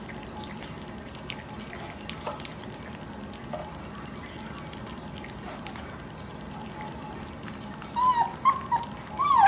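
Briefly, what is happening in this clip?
A 31-day-old German Shepherd puppy eating kibble and scrambled egg from a bowl, with faint chewing and soft clicks.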